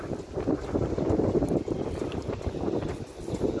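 Wind buffeting the camera's microphone: an uneven low rumble that flutters in strength.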